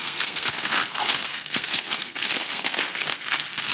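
Aluminium foil crinkling and crackling as hands fold and crimp it tightly around a roast, a dense run of crackles with no break.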